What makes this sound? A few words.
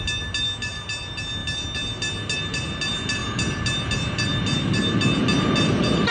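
freight train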